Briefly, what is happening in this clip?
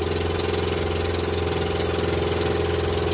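Engine of a motorized outrigger fishing boat (bangka) running steadily while under way, at an even pitch and level throughout.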